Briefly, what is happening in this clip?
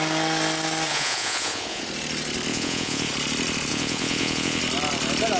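Maruyama 26cc two-stroke brush cutter engine (34 mm bore) on a test run.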